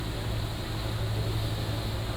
Zhongshan Rd., Magong City - In the temple
In the temple